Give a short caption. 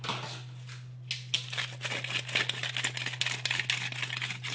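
Hand-held grinder being twisted to grind seasoning onto tomatoes.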